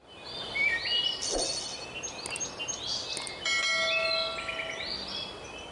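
Birds chirping and twittering over background ambience, with a bell-like chime struck about three and a half seconds in and ringing for over a second. There is a short thump a little under one and a half seconds in.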